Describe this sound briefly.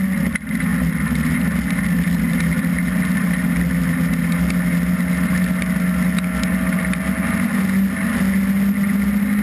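Hobby stock dirt-track race car's engine at racing speed, heard loud from inside the cockpit. Its pitch holds high on the straights and drops as the driver lifts for the turns.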